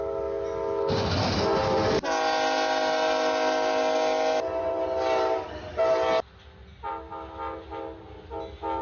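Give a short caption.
Horns of CSX diesel freight locomotives, sounded in a string of short clips that cut abruptly one to the next, with the rumble of the passing train underneath.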